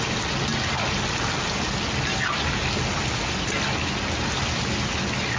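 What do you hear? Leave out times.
Breaded chicken pieces deep-frying in a wok full of oil: a steady sizzling crackle.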